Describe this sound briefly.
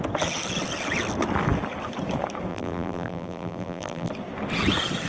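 Small waves slapping and sloshing against a kayak hull in irregular surges, with wind on the microphone and a few sharp knocks of gear on the boat.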